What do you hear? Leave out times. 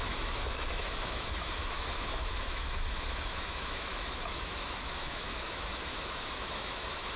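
Rushing forest stream cascading over rocks, a steady white-water hiss.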